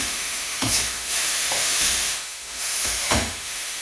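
Chicken and onion curry sauce, with carrot and coriander soup just added, sizzling in a hot pan as it is stirred. A few light knocks of the utensil against the pan come through.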